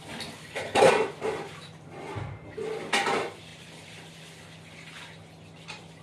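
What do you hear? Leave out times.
Hard objects clinking and clattering against a basin as they are handled: a few separate knocks.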